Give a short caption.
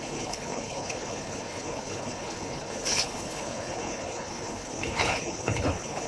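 Pot of basmati rice and water heating on a gas stove: a faint steady hiss.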